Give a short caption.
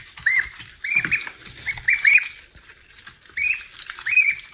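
Domestic ducklings peeping: short high chirps that drop in pitch, in scattered runs.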